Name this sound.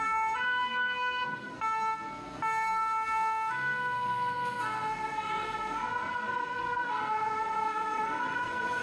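siren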